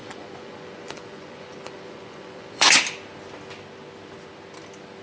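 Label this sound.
nail gun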